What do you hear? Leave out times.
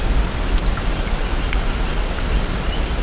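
Steady outdoor ambience of the river's flowing water, with low wind rumble on the microphone and a few faint short chirps.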